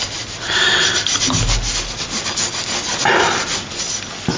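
Cloth rubbing linseed oil onto the steel parts of an old adjustable wrench, a soft, uneven rubbing, with one light knock about three seconds in.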